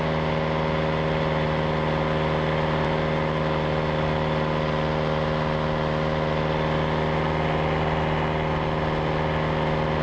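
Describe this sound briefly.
Paramotor engine and propeller running steadily at cruise power in flight, a constant engine note.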